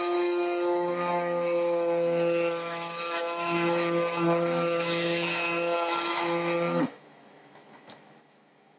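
Electric stick blender running steadily in a bucket of cold process soap batter, a constant motor whine, switched off suddenly about three-quarters of the way through; a few faint small knocks follow.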